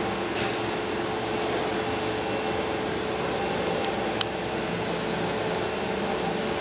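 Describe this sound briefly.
Hedelius CB 50 vertical machining centre running under power.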